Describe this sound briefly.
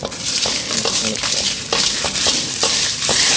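A metal slotted ladle scrapes and stirs fennel and poppy seeds with dried red chillies in a large black wok as they roast, in repeated gritty scraping strokes with small clinks of metal on the pan.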